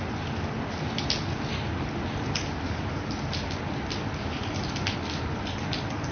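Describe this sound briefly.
Light rain: a steady hiss with individual drops ticking close by at irregular moments.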